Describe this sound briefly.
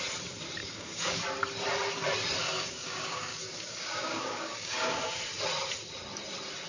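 Sink faucet running and water splashing around the basin as the sink is rinsed out after scrubbing.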